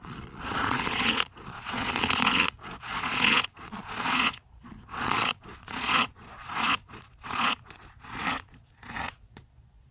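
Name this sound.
soap crunching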